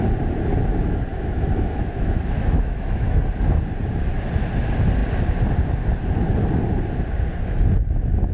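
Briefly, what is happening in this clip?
Wind rushing over the camera microphone during paraglider flight: a loud, steady noise, heaviest in the low end, swelling and easing slightly.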